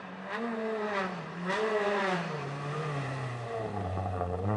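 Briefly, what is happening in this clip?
Rally car engines revving hard, their note repeatedly climbing and dropping with throttle lifts and gear changes.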